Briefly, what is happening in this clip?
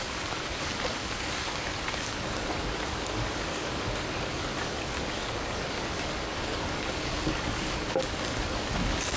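Cooked meat being pulled apart by hand on a wooden board over a steady outdoor hiss.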